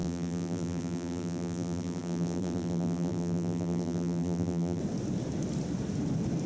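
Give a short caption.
Heavy rain pouring onto a paved street in a violent windstorm, with gusts buffeting the microphone. A loud, steady rush of noise with no pauses.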